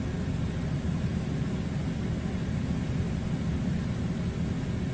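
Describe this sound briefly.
Air conditioner running: a steady, unchanging low rumble of noise.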